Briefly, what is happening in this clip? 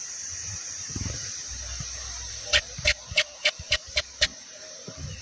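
House gecko (cicak) calling.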